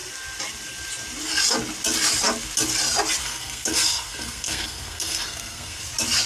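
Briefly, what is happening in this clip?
Chicken pieces and onions sizzling in sauce in a wok, while a metal spatula stirs them, scraping and knocking against the pan in irregular strokes.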